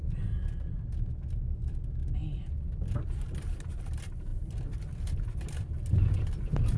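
Car driving on a rough dirt road, heard from inside the cabin: a steady low rumble of tyres and body, with frequent short knocks and rattles, louder about five and a half seconds in.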